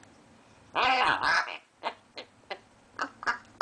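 African grey parrot giving a short two-part call about a second in, followed by a run of about six sharp clicks.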